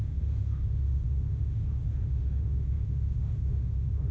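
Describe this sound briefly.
Steady low rumble with people talking in the background.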